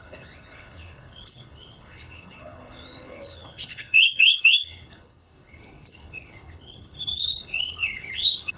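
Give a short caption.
Female sirdung, the cipoh or common iora, calling from its cage: a varied run of short sharp chirps and quick rattling trills, with pauses between bursts. A steady thin high whine runs underneath.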